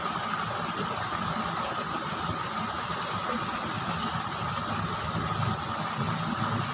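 Insects trilling steadily in a high, pulsing chorus over the low, even rush of water running down a small drainage ditch.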